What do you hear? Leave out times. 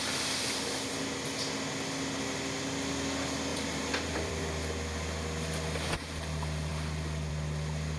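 Yanmar ViO55 mini excavator's diesel engine running steadily, its note shifting as the hydraulics work the boom and ditching bucket.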